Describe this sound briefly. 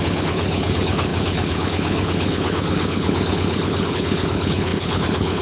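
Horizontal single-cylinder diesel engine, about 24–27 hp, running steadily with an even, fast beat while driving a flat-die wood pellet mill.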